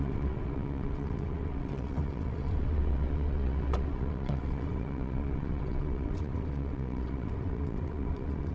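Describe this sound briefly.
Car cabin noise while driving.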